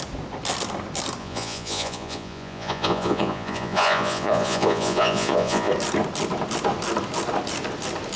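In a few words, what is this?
ratchet wrench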